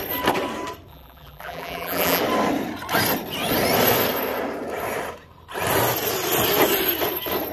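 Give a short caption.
Large RC monster truck driven hard on asphalt: motor whine rising and falling with the throttle, and tyres scrubbing on the pavement. It comes in three bursts.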